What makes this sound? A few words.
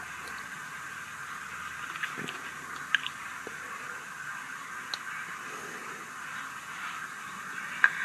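handling noise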